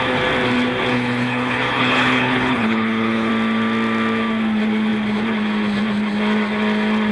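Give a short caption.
Renault Clio 3 rally car's engine at full throttle, heard inside the cabin.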